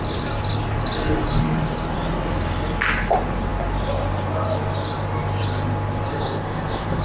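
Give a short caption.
Small birds chirping: many short, high-pitched chirps in quick clusters, over a steady low background rumble.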